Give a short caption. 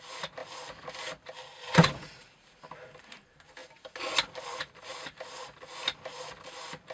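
Knife-edge cutting test rig worked by hand in cycles.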